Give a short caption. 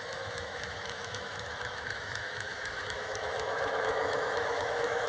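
HO-scale model freight cars rolling past on metal track: a steady rattling of small wheels on the rails, with quick sharp clicks as the wheels cross rail joints.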